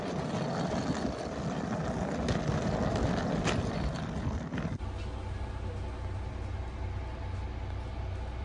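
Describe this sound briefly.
Hard-shell suitcase wheels rolling over rough asphalt: a dense rumble with a few sharp clicks.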